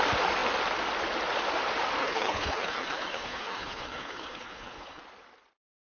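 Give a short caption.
Steady rush of splashing, flowing water, as from fountains and waterfall spillways.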